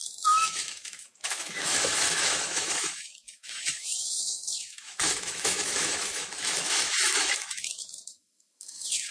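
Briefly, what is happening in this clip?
Wrapping paper rustling, crinkling and tearing as a package is unwrapped by hand, in spells broken by short silences.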